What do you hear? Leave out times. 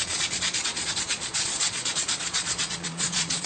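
Salt mill being twisted to grind salt over a pan, a rapid, even run of dry grinding clicks.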